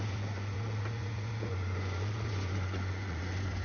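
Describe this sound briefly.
Heavy diesel engine of earthmoving machinery running steadily.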